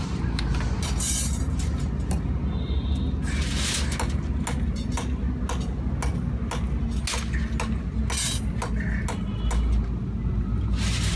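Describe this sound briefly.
Steel reinforcing bar being bent by hand with a lever bending tool.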